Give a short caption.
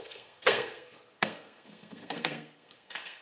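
Irregular knocks and clatters, about half a dozen.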